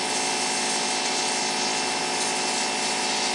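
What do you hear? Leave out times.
High-pressure power washer (about 4,200 PSI) spraying its jet into a pumpkin's rind.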